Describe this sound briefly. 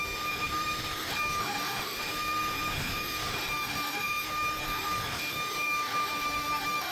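Cordless stick vacuum running steadily with a high motor whine over a rushing hiss while its lit brush head is pushed over a rug.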